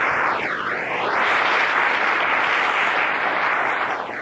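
Congregation applauding, a steady clatter of many hands that begins to die away near the end.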